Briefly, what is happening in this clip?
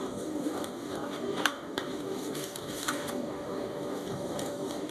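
Raw pork ribs and steaks coated in dry rub being handled and turned on an aluminium sheet pan: soft moist handling noises with a few sharp clicks and taps.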